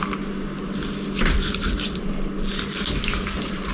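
Raw bone-in chicken breast being skinned and cut from the bone with a knife: irregular soft handling and cutting sounds, with sharper clicks about one and a half and three seconds in.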